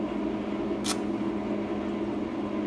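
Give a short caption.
Lincoln 'tombstone' AC arc welder humming steadily.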